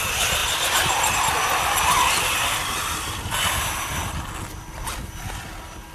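Brushless electric RC buggies running on sand: motor whine and knobby tyres churning and throwing sand. The sound dies down over the last couple of seconds as the cars slow.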